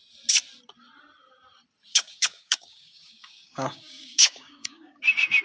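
Scattered sharp clicks, then a quick run of high chirpy clicks near the end, with a person's short 'ah' about three and a half seconds in.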